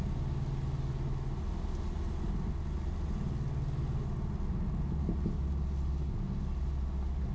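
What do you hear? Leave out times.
Porsche 718 GTS engine running at low revs, heard inside the cabin over steady tyre and road noise.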